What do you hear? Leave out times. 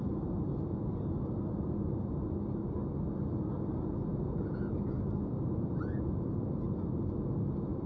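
Steady cabin noise of a jet airliner in flight, heard from a window seat over the wing: engine and rushing air with a constant low hum.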